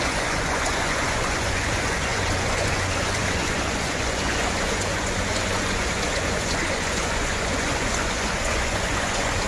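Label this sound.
stream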